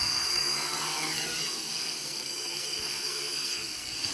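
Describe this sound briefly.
Four Emax MT2213 935kv brushless motors spinning 10-inch (1045) propellers on a DJI F450 quadcopter, throttling up from idle and lifting into a low hover.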